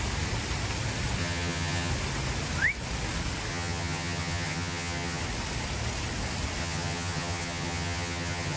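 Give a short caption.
Steady rushing outdoor noise, even and unbroken.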